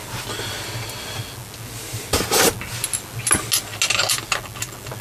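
Camera and gimbal hardware handled by hand: a soft scrape a little before halfway, then several sharp clicks and light clatter of small hard parts.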